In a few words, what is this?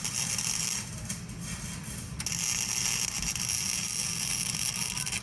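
arc welder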